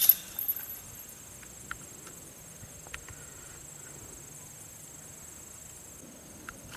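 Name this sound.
disc golf basket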